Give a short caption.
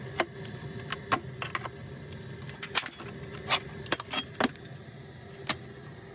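A string of sharp metallic clicks and knocks, irregular and scattered, over a steady low rumble.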